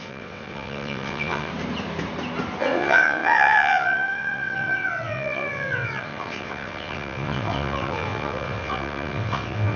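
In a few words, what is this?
rooster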